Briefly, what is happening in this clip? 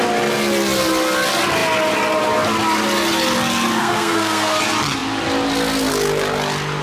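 A field of GT3 race cars, among them an Audi R8 LMS Ultra's V10, passing one after another at racing speed. Several engine notes overlap, climbing and falling in pitch as each car goes by, with short lulls between bunches of cars.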